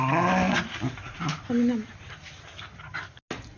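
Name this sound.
dog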